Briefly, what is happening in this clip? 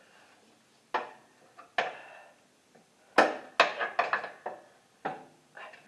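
Pliers clinking and tapping against a steel cotter pin and the deck-lift bracket as the pin's ends are bent over.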